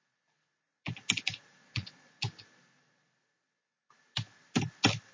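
Computer keyboard keystrokes in two short bursts of typing, about six or seven quick strokes and then, after a pause, about four more.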